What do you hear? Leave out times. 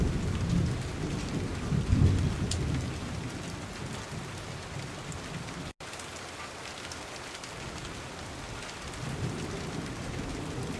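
Steady rain with rolling thunder.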